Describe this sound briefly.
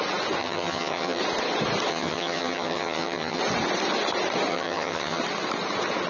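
Steady rain-like water noise, dotted with many small wet clicks and slaps and a few louder ones.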